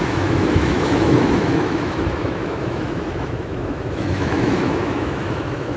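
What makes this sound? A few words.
ocean waves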